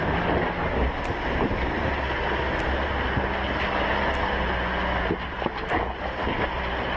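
Holden Colorado 4WD's engine pulling hard up a steep, loose, rocky climb, with wind buffeting the microphone.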